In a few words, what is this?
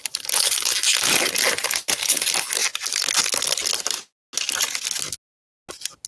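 foil card pack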